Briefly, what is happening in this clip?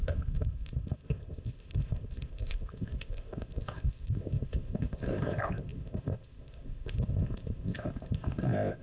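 Underwater sound picked up through a camera housing.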